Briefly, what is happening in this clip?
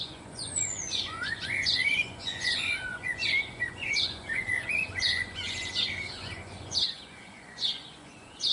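Small garden songbirds chirping and twittering in a fast, near-continuous stream of short high calls.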